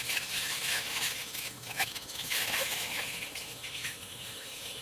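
Aluminium foil and butter paper crinkling and rustling as they are pulled by hand off a frozen kulfa mould, growing quieter toward the end.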